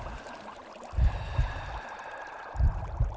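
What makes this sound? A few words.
water sound effect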